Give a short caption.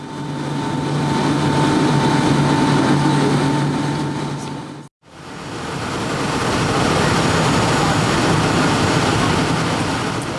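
Steady cabin noise of a Boeing 757-200 on approach: jet engine and airflow noise heard from inside the cabin.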